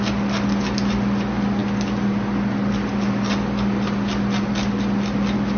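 Chef's knife scoring through the flesh of a halved pineapple: a run of small, irregular crisp cuts and scrapes, over a steady low hum.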